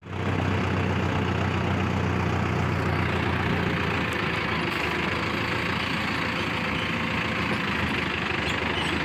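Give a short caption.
Mahindra farm tractor's diesel engine running steadily as the tractor drives along, a constant low hum.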